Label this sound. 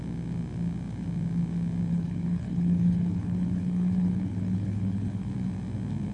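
room tone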